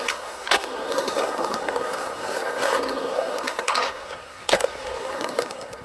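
Skateboard wheels rolling over rough concrete with a few sharp clacks of the board, then the board pops onto a pipe, slides along it and lands with a loud crack about four and a half seconds in, rolling on afterwards.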